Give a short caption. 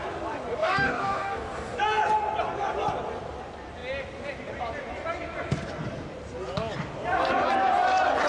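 Soccer players shouting short, held calls to one another during play, several times over, with the thud of the ball being kicked now and then.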